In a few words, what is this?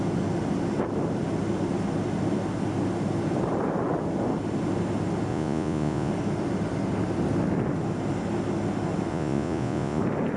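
airliner cabin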